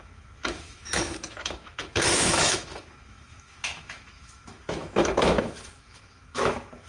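A cordless driver runs once for about half a second, backing a screw out of the plastic rear cover of a Ryobi 480e riding mower. Around it are knocks and rattles of the hard plastic cover being worked loose and lifted off, with the loudest knock near the end.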